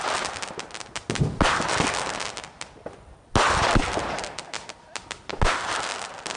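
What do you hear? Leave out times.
Fireworks going off.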